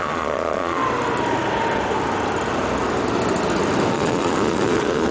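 Motor scooter engine running under the rider, with wind and road noise. Its whine drops in pitch over the first couple of seconds and climbs again near the end.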